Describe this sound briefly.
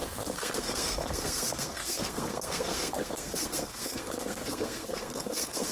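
Footsteps crunching on a narrow gravel towpath, an irregular run of short crunches.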